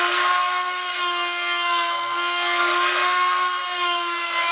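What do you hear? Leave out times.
Handheld rotary tool mounted on a homemade copy milling machine, running with a steady high whine while its bit mills a turning wooden lure blank.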